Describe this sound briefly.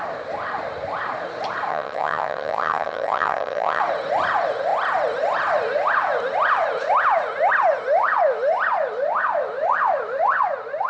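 Emergency vehicle siren on a rapid yelp.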